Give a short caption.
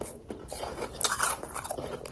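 A person chewing and crunching mouthfuls of powdery, slushy ice: a continuous run of irregular, crackling crunches, with a few sharper snaps.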